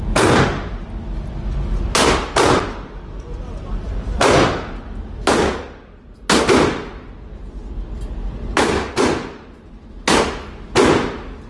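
Gunshots echoing in an indoor shooting range: about ten single shots at irregular intervals, each followed by a short ringing echo.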